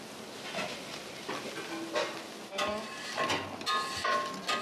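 Water boiling in a large aluminium pot, with long-handled mesh noodle strainers clinking against the metal. A run of sharp metallic clinks with a short ring starts about one and a half seconds in.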